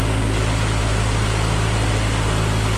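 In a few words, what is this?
aircraft engine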